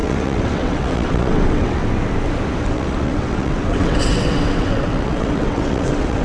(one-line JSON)
{"title": "Bahnhof, Koblenz, Deutschland - station hall ambience", "date": "2022-05-09 13:35:00", "description": "Koblenz main station, Monday afternoon, hall ambience\n(Sony PCM D50, Primo EM172)", "latitude": "50.35", "longitude": "7.59", "altitude": "77", "timezone": "Europe/Berlin"}